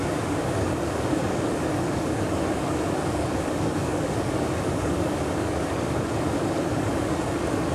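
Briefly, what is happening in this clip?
River rapids: whitewater pouring over rock ledges, a loud, steady rush of water with no breaks.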